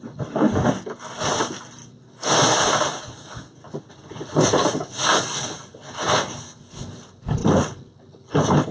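Rummaging through craft supplies: a run of irregular rustles and light knocks in short bursts with brief pauses, as decorations are grabbed and handled.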